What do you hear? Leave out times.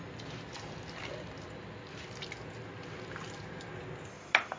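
A hand squeezing and kneading wet minced chicken and egg in a metal bowl, with soft squelching.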